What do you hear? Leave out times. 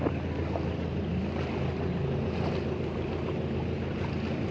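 A motorcycle engine runs steadily as it wades through deep floodwater, with water sloshing and wind noise on the microphone.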